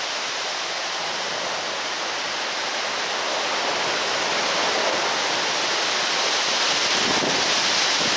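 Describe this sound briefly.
Strong gusty wind blowing on the microphone.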